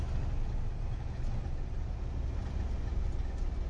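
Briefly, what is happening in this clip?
Heavy truck's diesel engine running with a steady low drone, heard from inside the cab while driving.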